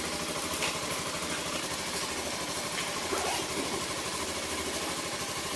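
A vehicle engine idling steadily with an even, rapid beat.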